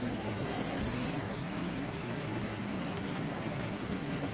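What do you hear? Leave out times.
Food frying in oil in a pan over an open fire: a steady sizzle with a few small pops.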